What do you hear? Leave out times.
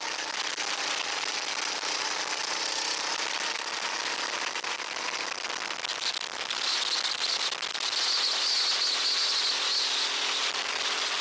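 Rental go-kart's small engine running at racing speed, its pitch rising and falling with the throttle through the corners, under a loud rushing, crackling wind noise over the microphone.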